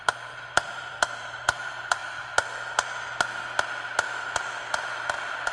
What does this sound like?
Creative Tempo Clock
clock, clockwork, creative, experimental, metronome, tempo, tick, tock